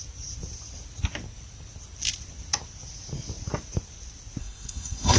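A hand working a battered door, with scattered small knocks and scrapes, then one loud bang near the end as the door is pushed open.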